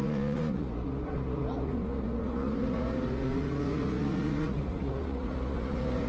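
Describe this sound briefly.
Nissan 370Z NISMO's 3.7-litre V6, converted to a top-mount single turbo, accelerating hard on its low-boost map of about 10 psi.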